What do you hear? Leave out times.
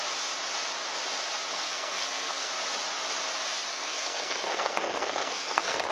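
Small motorboat under way at speed.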